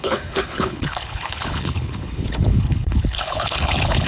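A few sharp clinks of stainless-steel plates, then water poured into a steel bowl of leafy greens from about three seconds in, splashing over the leaves as they are rinsed.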